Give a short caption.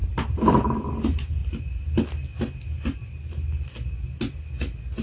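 Soft, irregular pats and slaps of bread dough being worked and shaped into balls by hand, over a steady low hum.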